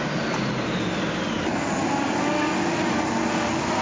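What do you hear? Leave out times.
AFV-55 tracked armoured vehicle driving hard: its diesel engine runs loud and steady, with tracks and running gear rattling.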